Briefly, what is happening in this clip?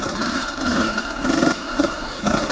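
Two-stroke dirt bike engine ridden on a trail.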